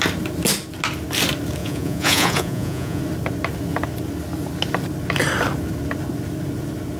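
Thin plastic water bottle crinkling and crackling as it is squeezed and handled, in a few short irregular crackles with small clicks between them.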